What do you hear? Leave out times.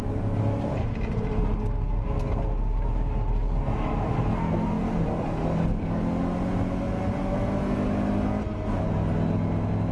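Alfa Romeo Alfasud 1.5 TI's flat-four engine, heard from inside the cabin, driven hard on track.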